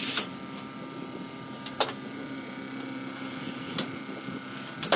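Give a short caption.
A steady engine hum from an idling vehicle. Irregular sharp clicks and knocks, about a dozen, come from handling the truck's curtain side and its load.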